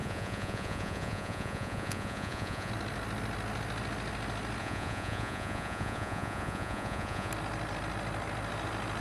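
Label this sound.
tractor engine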